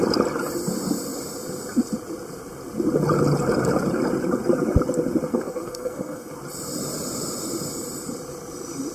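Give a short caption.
Scuba regulator breathing heard underwater.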